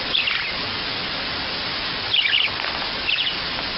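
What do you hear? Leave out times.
Budgerigar giving short, high chirps, about ten of them spread irregularly, over a steady background hiss.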